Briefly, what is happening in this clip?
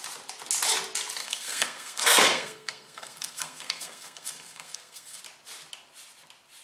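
Steel bar clamps being handled and set across a glued-up timber block: rattling clicks and knocks of the sliding jaws on the bars.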